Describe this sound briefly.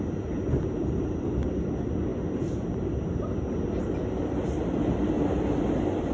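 New York City subway B train running, heard from inside the front car as a steady rumble.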